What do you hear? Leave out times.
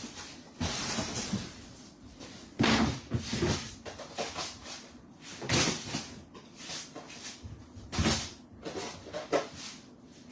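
Irregular knocks, bumps and rustling as packages and goods are handled and set down while unpacking shipping boxes.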